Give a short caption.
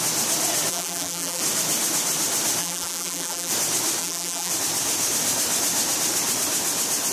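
Weaving looms running together in a mill: a loud, steady, fast mechanical clatter with a strong hiss over it.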